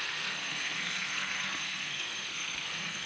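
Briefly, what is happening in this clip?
Bachmann OO gauge Blue Pullman model train running on the layout's track: a steady rushing of wheels on the rails with motor hum. It swells and eases several times as the train nears and passes.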